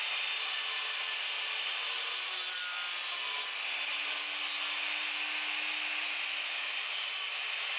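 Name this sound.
circular saw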